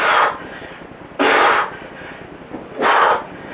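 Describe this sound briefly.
A man breathing out hard in time with the reps of a heavy one-arm dumbbell row.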